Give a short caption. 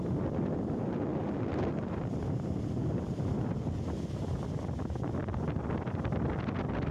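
Strong storm wind buffeting the microphone, over surf breaking and washing up the sand.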